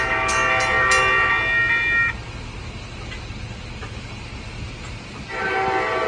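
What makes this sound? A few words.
crossing bell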